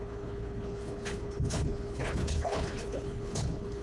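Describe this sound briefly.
Beagle puppy scrambling over the rim and into a bathtub: claws scrabbling and knocking on the tub, with several thumps as it climbs and lands, over a steady background hum.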